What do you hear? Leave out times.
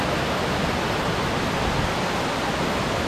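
Steady rushing of a waterfall, a loud even hiss and roar of falling water.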